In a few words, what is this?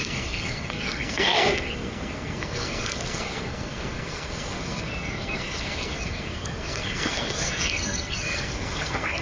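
fish splash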